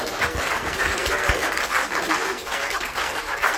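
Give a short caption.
Audience applauding.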